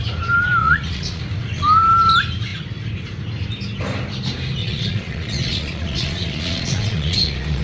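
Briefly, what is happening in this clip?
Caged cockatiels and a lovebird calling.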